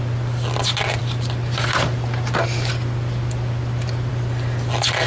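Pages of a photo book being handled and turned: a few short, soft paper rustles and light taps, over a steady low hum.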